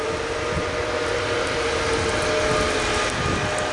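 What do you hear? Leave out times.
Traxx E186 electric locomotive (SNCB Série 29) approaching and passing at speed, growing steadily louder. Its whine carries a steady tone.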